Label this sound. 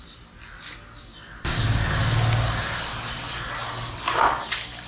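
plastic packaging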